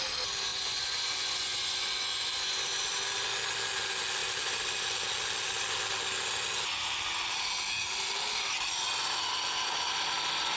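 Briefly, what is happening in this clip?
Corded angle grinder with a diamond blade cutting through an old cast iron drain pipe.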